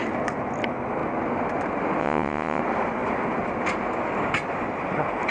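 Steady rumbling riding noise from an action camera mounted on a bicycle rolling along a sandy, rutted path: tyre and wind noise, with a few sharp clicks and rattles from bumps.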